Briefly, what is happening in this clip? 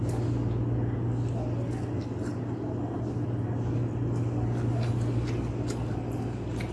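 Fingers squishing and picking through wet vegetables in a stainless steel bowl, with scattered small clicks, over a steady low hum.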